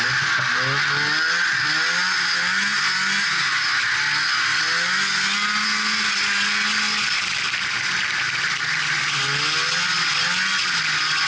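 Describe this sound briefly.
Polaris Indy Sport 340 snowmobile's two-stroke engine running under way on a trail, its pitch rising and falling with the throttle.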